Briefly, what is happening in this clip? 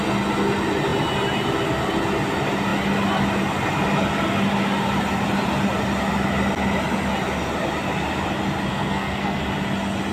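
Hamm single-drum padfoot soil compactor running as it rolls over loose earth: a loud, steady mechanical rumble with a constant low hum.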